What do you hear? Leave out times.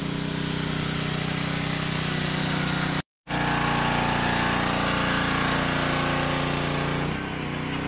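Gas-engine pressure washer running steadily, with the hiss of the spray coming and going as the wand's trigger is pulled and released; the engine note dips briefly several times as the load changes.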